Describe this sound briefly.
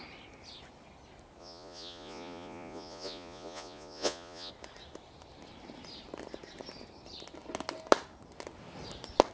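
Small stick fire crackling, with a few sharp pops.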